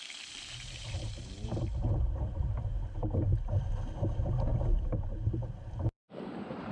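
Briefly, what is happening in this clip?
Rushing river water with wind buffeting the microphone, in several short clips that cut abruptly from one to the next.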